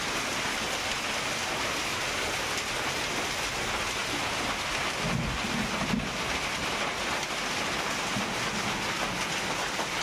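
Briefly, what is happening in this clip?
Heavy rain mixed with hail falling steadily: a dense, even hiss of drops and hailstones striking the ground.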